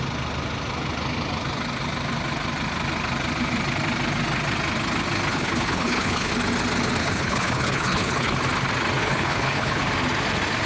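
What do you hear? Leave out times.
Diesel engines of a convoy of farm tractors running as they approach, growing steadily louder.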